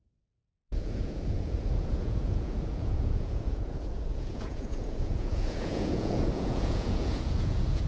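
Ocean surf breaking and washing up the beach, with strong wind rumbling on the microphone. It cuts in suddenly about half a second in after a moment of silence, and swells louder midway as a wave rushes up the sand.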